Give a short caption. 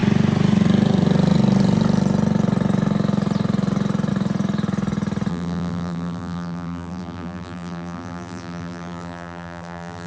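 A small motorcycle engine running steadily.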